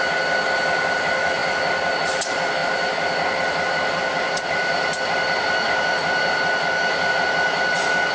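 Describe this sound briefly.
Diesel-electric locomotives idling: a steady engine drone with a constant high tone over it and a few sharp clicks.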